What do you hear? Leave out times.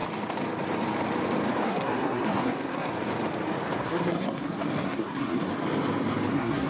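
Kawasaki Mule utility vehicle's engine running steadily while its front snowplow blade pushes snow.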